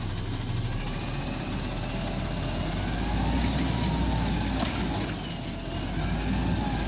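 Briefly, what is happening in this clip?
Peterbilt 320 garbage truck with an Amrep Octo automated side-loader, its engine running steadily.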